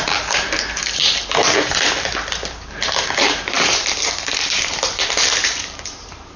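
Clear plastic shrink-wrap crinkling as it is peeled and pulled off a cardboard product box, in a run of irregular crackles that stops about five and a half seconds in.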